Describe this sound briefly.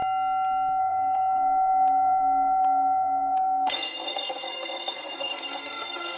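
Gentex GB10-24 10-inch vibrating fire alarm bell ringing in alarm, set off by a smoke detector.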